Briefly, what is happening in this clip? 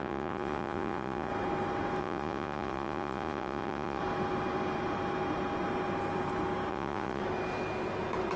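IBM z890 mainframe's cooling fans running with a steady rushing noise and two steady hum tones, one low and one higher.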